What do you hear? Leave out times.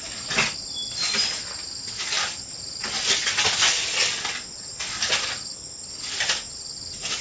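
Insects droning steadily at a high pitch.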